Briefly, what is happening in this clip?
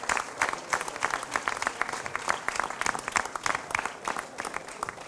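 Crowd applauding.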